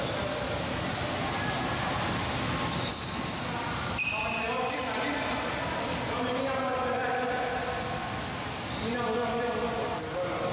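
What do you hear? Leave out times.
Sneakers squeaking on a hardwood basketball court in a reverberant gym: many short high squeaks, mostly in the first two-thirds, with a few sharp thuds.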